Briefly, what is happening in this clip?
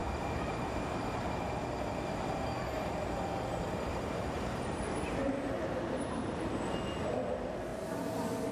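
WMATA Red Line subway train pulling into the station and braking.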